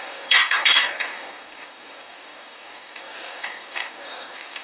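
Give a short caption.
Metal clinks and scrapes of a wrench working on the axle nuts of a bicycle's rear wheel hub, which is being opened up to regrease bearings that feel dry.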